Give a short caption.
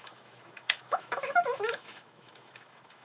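Screwdriver working the screws out of a plastic wall light-switch plate: a run of small, irregular clicks and ticks.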